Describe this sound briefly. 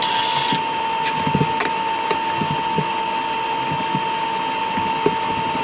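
Steady high hum throughout, with scattered light clicks and taps as small glass tile pieces and tools are handled during tile setting.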